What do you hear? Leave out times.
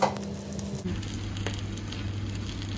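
Egg and cheese paniyaram sizzling in hot oil in a cast-iron paniyaram pan, with occasional clicks and scrapes of a metal spoon turning them in the wells. A steady low hum runs underneath.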